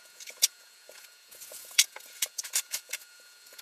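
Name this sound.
shelving hardware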